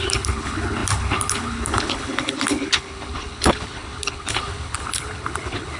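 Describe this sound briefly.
Rose-ringed parakeets pecking and husking seed on a concrete slab: a steady scatter of sharp, irregular beak clicks and taps.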